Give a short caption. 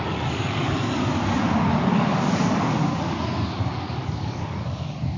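Jet airliner passing low overhead.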